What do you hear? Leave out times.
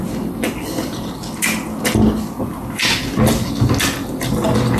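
A person chewing and biting into a lettuce wrap of bacon and tomato, with irregular sharp mouth smacks and crunches.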